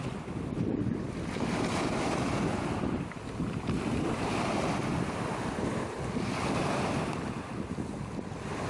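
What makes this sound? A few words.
ocean waves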